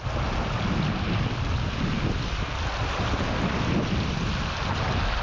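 Fast, silt-laden mountain river rushing over stones close to the microphone, a steady loud roar of water, with wind buffeting the microphone.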